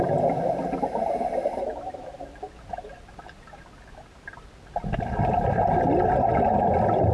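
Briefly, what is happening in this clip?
A scuba diver's breathing heard underwater.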